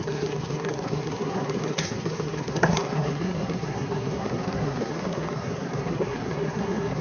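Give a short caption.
Small boat's outboard motor running steadily at slow trolling speed, an even engine hum.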